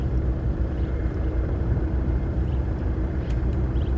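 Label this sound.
helicopter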